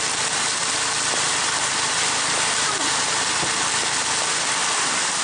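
Land Rover Defender idling while stopped in a shallow rocky stream, under the steady rush of the flowing water.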